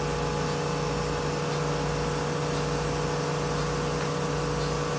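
2008 Anderson CNC router's spindle running steadily at 9,000 RPM: a constant hum and whine over a steady hiss.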